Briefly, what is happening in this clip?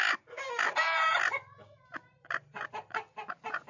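Chickens calling loudly in about five separate bursts.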